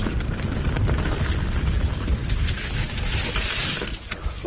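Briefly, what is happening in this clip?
Wind buffeting the camera microphone while a 2020 Specialized Pitch mountain bike rolls fast downhill over leaves, roots and dirt, with a steady rumble and many small rattles and knocks from the bike.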